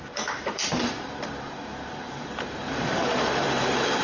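Metro car door's emergency release clicking and knocking a few times as it is worked. About three seconds in, a steady mechanical rushing noise starts as the door opens.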